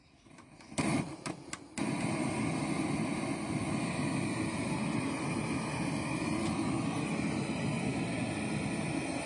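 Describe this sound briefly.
Low, rumbling sound from a speaker driven by a 4-channel car audio amplifier's channel set to low-pass filter.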